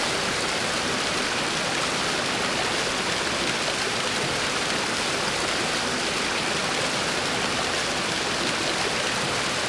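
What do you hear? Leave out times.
Rushing water of small mountain waterfalls and a stream, a steady hiss of falling and running water.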